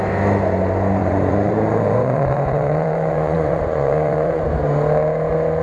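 UAZ-469 off-road engine revving hard under load as the truck churns in deep mud, barely moving. The pitch climbs about two seconds in, holds high, and drops back near the end.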